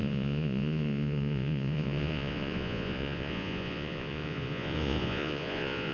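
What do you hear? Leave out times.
Ski-Doo Citation SS snowmobile's Rotax twin-cylinder two-stroke engine running at a steady cruising speed.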